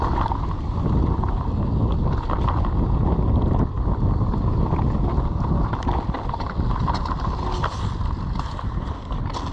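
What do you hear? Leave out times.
Mountain bike descending a dirt singletrack at speed: steady tyre rumble over the trail, sharp rattles from the bike, and wind buffeting the camera microphone.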